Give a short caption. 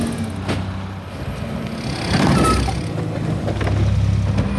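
Curbside garbage collection: truck and utility-vehicle engines running, carts and cans clattering as they are tipped, and sharp bursts of air hiss.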